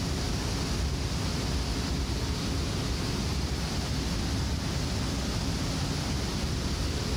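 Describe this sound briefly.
Steady, loud rush of data-centre cooling: server fans and air handling running.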